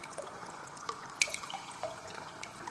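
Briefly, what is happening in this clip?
Water dripping.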